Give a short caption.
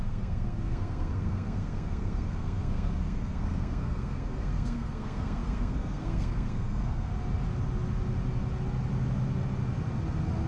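Scania L94UB bus's rear-mounted five-cylinder diesel engine and drivetrain heard from inside the passenger cabin while driving: a steady low rumble with road noise and a whine that shifts in pitch.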